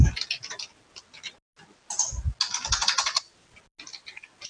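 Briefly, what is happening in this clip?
Computer keyboard keystrokes, faint.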